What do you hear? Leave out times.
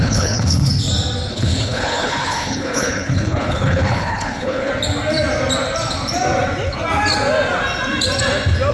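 Basketball dribbled on a gym floor in repeated bounces.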